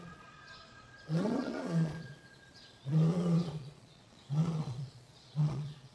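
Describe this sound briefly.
A lion roaring: three long moans that rise and fall in pitch.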